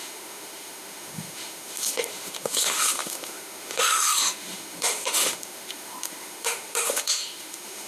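Chopsticks clicking and scraping against a stainless steel mixing bowl as zucchini slices are turned in egg batter: a quick series of sharp clicks and short scrapes from about two seconds in.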